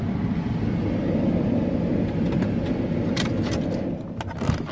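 Car driving, heard from inside the cabin: a steady engine and road rumble that eases off near the end, with a few short clicks and rattles in the last second or so.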